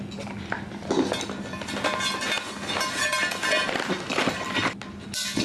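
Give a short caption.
A dog's plastic cone collar knocking, clinking and scraping against a hard table top again and again, in quick irregular clatters while the dog noses at treats on the table.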